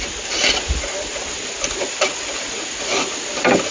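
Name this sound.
knocks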